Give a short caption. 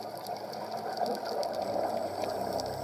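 Scuba diver breathing through a regulator underwater.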